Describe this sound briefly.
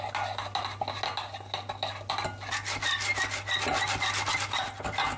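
Coiled wire whisk beating a thick tomato-paste and olive-oil sauce in a glass bowl: rapid, continuous scraping and clicking of the wire against the glass.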